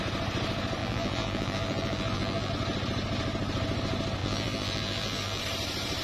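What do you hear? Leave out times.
Homemade engine-driven circular saw bench ripping mahogany planks. The engine runs steadily under the large spinning blade, and the cutting noise changes several times as planks are fed through and drawn back.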